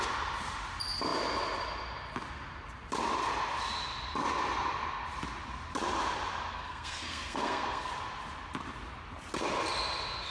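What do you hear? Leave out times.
Tennis rally.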